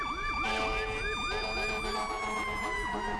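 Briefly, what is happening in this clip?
Fire engine sirens.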